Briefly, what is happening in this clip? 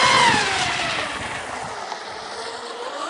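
Radio-controlled speedboat's motor running at high speed over the hiss of spray off the hull. Its pitch rises and falls several times as the boat accelerates and passes.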